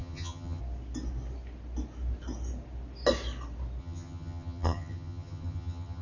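Spoons and a fork clinking against ceramic bowls while eating: a handful of light, scattered clinks, the loudest about halfway through and one near the end ringing briefly.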